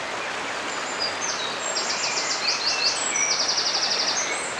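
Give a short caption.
Outdoor ambience: a steady background hiss.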